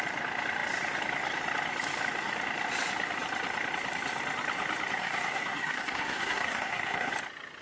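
A riverboat's diesel engine running steadily, a low hum with a high whine over it. About seven seconds in, the sound drops abruptly to a quieter engine hum.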